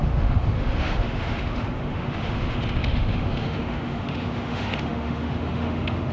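Wind buffeting an outdoor microphone: an uneven low rumble, with a steady low hum joining in about two seconds in.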